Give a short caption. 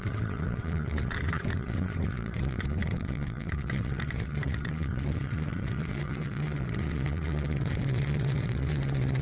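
Snowmobile engine running at trail speed, heard from the rider's seat with wind on the microphone.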